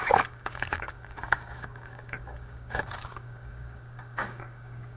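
Plastic wrapping of card boxes and packs crinkling and tearing in short scattered rustles and clicks as they are opened, over a faint steady low hum.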